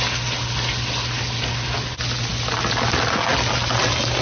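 Beef pieces sizzling in an enamelled cast-iron Dutch oven as a wooden spoon stirs them. About two seconds in, this gives way to a large stainless stockpot of water at a rolling boil, bubbling a little louder.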